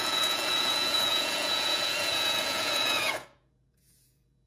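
De'Longhi KG 521.M conical burr grinder grinding a single-cup espresso dose into the portafilter: a steady motor whine over the grinding noise, stopping abruptly a little over three seconds in.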